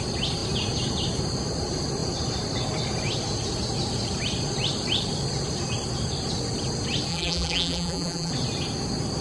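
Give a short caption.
Steady high-pitched insect chorus.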